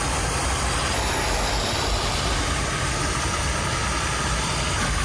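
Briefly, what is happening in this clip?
Steady rushing of a shallow stream flowing over rocks and down a small cascade.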